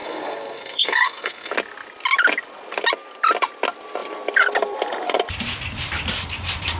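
Trigger spray bottle spritzing tile sealer onto ceramic wall tile: a series of short, quick squirts, some in pairs, each squeeze of the trigger a brief hiss.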